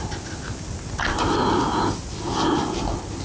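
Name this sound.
carving knife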